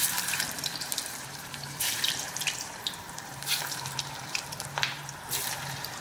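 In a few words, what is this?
deep frying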